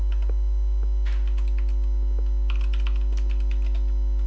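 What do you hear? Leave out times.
Computer keyboard being typed in short bursts of key clicks, over a loud steady low hum.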